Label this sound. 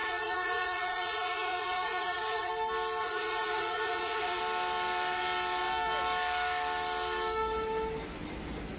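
train horn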